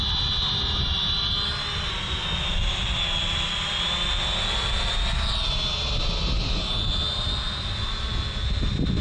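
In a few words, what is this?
drone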